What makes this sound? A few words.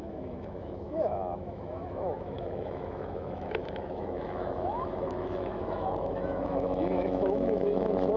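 generator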